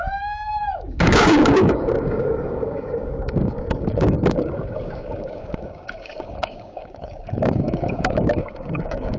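One long yell from a jumper, then a loud splash about a second in as he hits the water. After that the microphone is underwater: muffled bubbling and rumbling with many sharp clicks and knocks.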